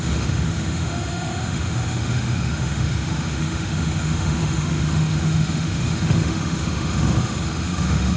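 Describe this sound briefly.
Solaris Trolino 12 trolleybus in motion, heard from inside the passenger cabin: a low rumble and a steady hum.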